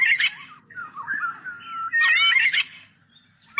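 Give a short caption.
Black-naped orioles calling.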